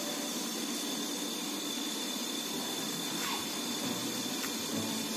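Vegetable washing machine running, its air blower bubbling water hard through the stainless steel wash tank: a steady, loud rush of churning water and air.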